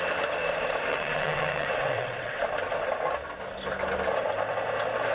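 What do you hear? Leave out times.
Small dirt-track race car's engine heard from inside the cockpit under a loud, steady rattle and track noise.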